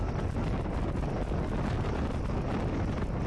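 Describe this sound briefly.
Wind buffeting the microphone of a camera mounted on the outside of a moving car: a loud, steady rushing rumble, with the car's road noise underneath.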